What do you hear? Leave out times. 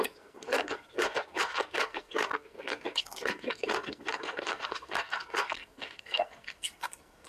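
Close-miked ASMR eating of sauce-coated enoki mushrooms.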